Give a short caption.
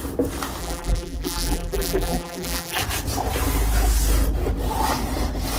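Hands rubbing and smoothing painter's tape down along the wooden edge of a canvas frame: a continuous soft rubbing.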